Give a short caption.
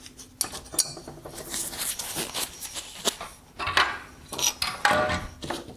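Plastic welds being pried and snapped off metal headlight reflectors to free the LED drive units: an irregular run of clicks, cracks and scraping, with the metal reflector pieces clinking against each other and the bench.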